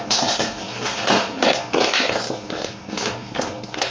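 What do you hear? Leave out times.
Dog chewing and crunching a duck neck treat: irregular runs of sharp crunches with short pauses between them.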